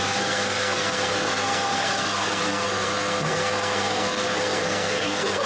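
Roomba robot vacuum cleaner running: a steady whirring hiss with a faint motor whine, and a short soft knock a little past halfway.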